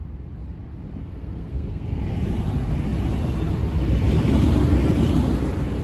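Enshu Railway four-car electric train (sets 2002F and 1001F coupled) passing close by, its noise building from about one and a half seconds in to a peak about four and a half seconds in, then easing as the cars go by.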